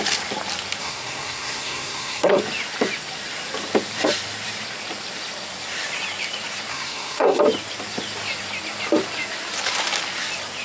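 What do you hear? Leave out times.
Bamboo poles knocking against each other and against a bamboo frame as they are laid down side by side.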